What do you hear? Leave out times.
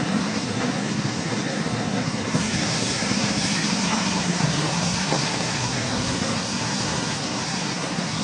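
Sawmill machinery running steadily: an engine drone under a broad, hissing noise.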